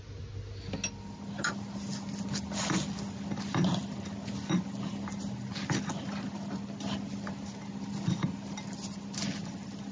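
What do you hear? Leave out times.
Wooden spatula stirring bulgur salad in a glass bowl: soft, wet mixing with scattered sharp knocks of the spatula against the glass.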